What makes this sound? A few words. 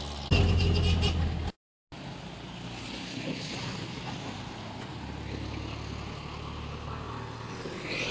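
traffic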